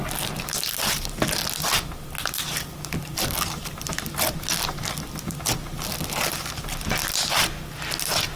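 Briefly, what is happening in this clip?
Hands pressing, poking and pulling a thick, glitter-flecked slime, giving irregular crackling and tearing pops in clusters.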